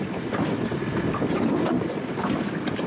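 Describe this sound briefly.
Small waves lapping and slapping against the hull of a fiberglass boat, with irregular knocks and wind on the microphone.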